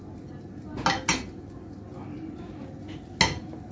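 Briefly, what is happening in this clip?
Steel ladle clinking and scraping against a frying pan and a bowl as cooked upma is scooped and packed, about six sharp separate clinks.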